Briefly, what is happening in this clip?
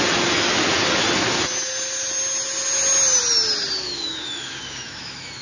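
Angle grinder with a cutting disc running at a steady whine while it cuts a steel drink can open, in three long passes of harsh grinding noise.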